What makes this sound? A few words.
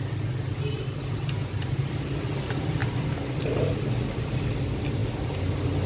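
rooster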